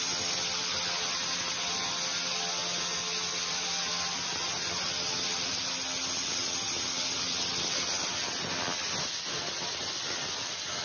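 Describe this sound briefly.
BOGONG 300 W handheld pulsed laser cleaner ablating rust from metal: a steady, high crackling hiss made of rapid fine clicks, with the machine's faint hum underneath.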